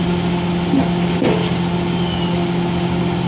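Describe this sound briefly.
Lincoln AC-225 arc welder powered up and idling, not yet striking an arc: a steady electrical hum with its cooling fan running.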